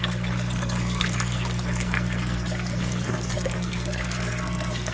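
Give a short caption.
Small terrarium waterfall trickling steadily over painted spray-foam rockwork, over a constant low hum.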